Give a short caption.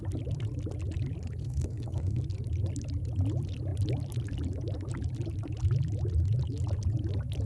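Aquarium water bubbling and gurgling steadily, with a deep rumble underneath and many small pops.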